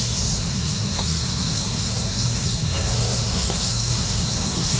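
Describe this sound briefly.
Forest ambience.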